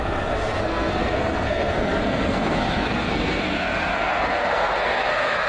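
Freight train of tank wagons passing through at speed: the steady noise of wheels rolling on the rails, growing louder toward the end.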